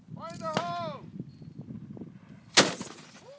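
A single cannon shot about two and a half seconds in: one sharp, loud blast with a brief ring-out after it.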